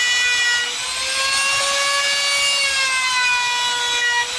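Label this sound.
router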